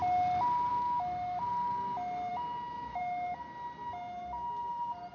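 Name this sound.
ambulance siren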